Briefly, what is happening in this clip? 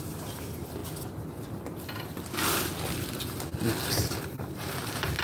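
A metal rod clinking and scraping against a stone paper-burning furnace as it is pushed in to stir the fire.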